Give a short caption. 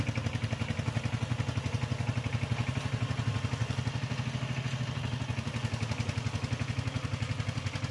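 The single-cylinder diesel engine of a two-wheel power tiller runs steadily with a fast, even chug, working under load as the tiller churns through a flooded rice paddy.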